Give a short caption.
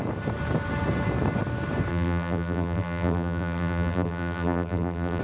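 Fastcraft's engines running steadily under way: a constant low rumble with a steady whine above it. Wind is buffeting the microphone on the open deck.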